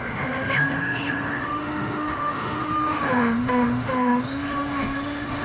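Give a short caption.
Pampered Chef Deluxe Cooking Blender motor running on its smoothie program, churning a heavy load of frozen fruit.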